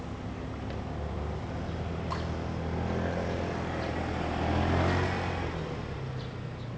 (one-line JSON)
{"title": "Zhongzheng Rd., Fenglin Township - Birdsong sound", "date": "2014-08-28 13:16:00", "description": "Birdsong sound, Sitting beside the road, Quiet little town, Traffic Sound, Very hot weather\nZoom H2n MS+XY", "latitude": "23.75", "longitude": "121.45", "altitude": "110", "timezone": "Asia/Taipei"}